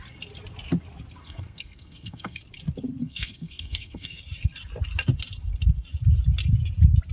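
Scattered light clicks, taps and drips as a baited crab line is hauled over the side of a small boat, with dull low thuds from handling and the boat growing denser near the end.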